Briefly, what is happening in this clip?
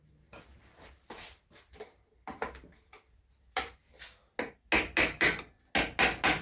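Hammer tapping on a Piaggio Sfera scooter's variomatic (CVT) cover to knock it loose where it has seized from sitting unused.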